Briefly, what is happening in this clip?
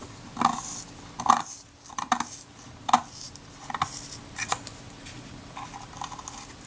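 Scalpel blade scraping and clicking against the metal back of a Kodak Retina IIa camera as it is worked under the leather covering to lift it, in short irregular scratches with a couple of brief pauses.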